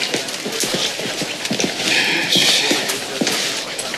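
Irregular footsteps and small knocks on a hard floor, with faint voices in the background.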